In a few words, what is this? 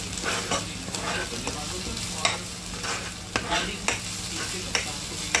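frying food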